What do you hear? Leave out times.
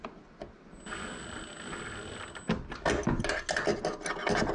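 Metal-on-metal clicks, clanks and scrapes of a wrench turning nuts on the bolts through a steel bracket plate, tightening a case down onto a roof-rack crossbar, with a few short pauses between bursts of turns.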